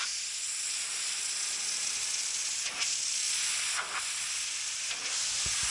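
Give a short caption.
Pressure washer water jet hissing against paving, steady.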